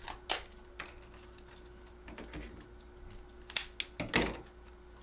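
Stiff plastic clamshell packaging of memory sticks being cut open with scissors and handled. It gives a few sharp snips and crackles, with quieter rustling between them.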